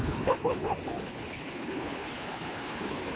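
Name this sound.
ocean waves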